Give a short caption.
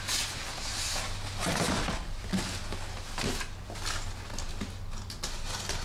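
Cardboard shipping boxes and paper being handled.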